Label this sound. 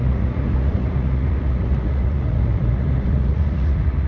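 car engine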